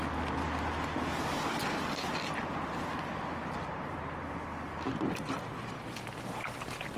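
Steady rush of flowing river water, with a few small splashes and knocks from about four and a half seconds in as hands work at the water's edge.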